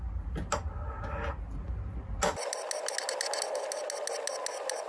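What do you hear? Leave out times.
A hand tap in a T-handle tap wrench cutting threads into a tie rod held in a vise. Sharp, irregular clicks and ticks come as the tap is turned, over a steady low hum.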